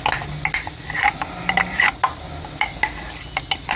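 Irregular light clicks and taps of a spoon against the grinder jar as thick green masala paste is scooped out onto raw chicken wings, about fifteen sharp knocks in all.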